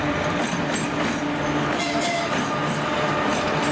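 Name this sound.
diesel locomotive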